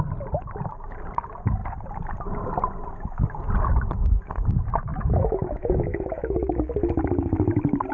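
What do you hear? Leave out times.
Muffled underwater sound of water movement and bubbling.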